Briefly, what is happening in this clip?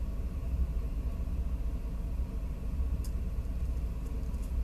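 Steady low background rumble with a few faint, scattered ticks over it.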